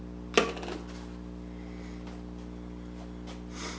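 One sharp knock about half a second in, over a steady low electrical hum, with a brief soft hiss near the end.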